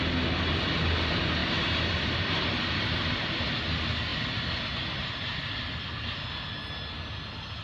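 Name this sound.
freight train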